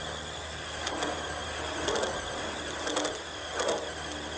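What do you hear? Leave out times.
Cordless drill spinning a paint-stripping attachment against the rusty steel of a car body panel, a continuous harsh scraping with the motor's hum underneath.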